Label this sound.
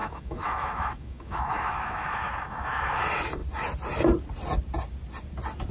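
paintbrush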